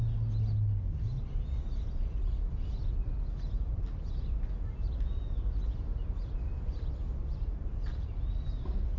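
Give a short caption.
A steady low rumble with birds chirping on and off, short high calls scattered throughout.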